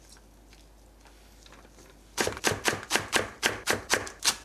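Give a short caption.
Chef's knife chopping on an end-grain wooden cutting board, slicing a peeled cucumber and green chili peppers.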